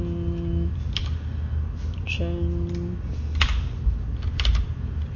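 Computer keyboard keys and mouse clicks tapping irregularly while shortcuts are entered, with two short, steady-pitched "mm" hums from a man's voice and a steady low background rumble.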